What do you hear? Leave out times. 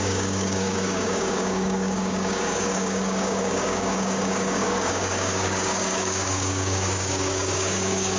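John Deere Z335E zero-turn riding mower with a rear bag collector running steadily under load, its engine note easing and swelling a few times as it works back and forth across the lawn.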